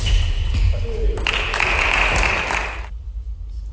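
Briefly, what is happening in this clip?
Table tennis rally: the ball tapping off the bats and the table, with a quieter pause after the point ends.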